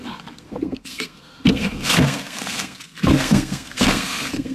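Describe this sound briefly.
Handling noises as a caught striped bass is put into a plastic cooler.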